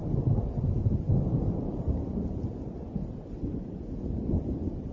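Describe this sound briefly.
Loud thunder.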